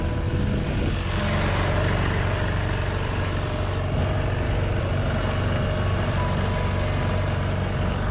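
Small outboard motor pushing an inflatable dinghy, running steadily at a constant speed, with a rush of wind and water over it.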